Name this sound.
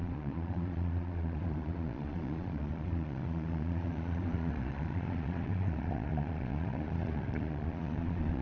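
turboprop aircraft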